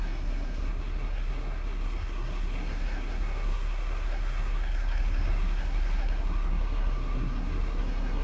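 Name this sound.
bus engine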